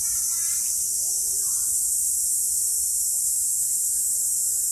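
Insects calling in a steady, high-pitched chorus that holds level throughout, with a low rumble underneath.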